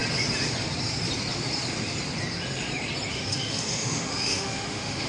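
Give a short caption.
Many caged songbirds chirping in short, scattered calls over a steady hubbub of crowd and motorbike traffic.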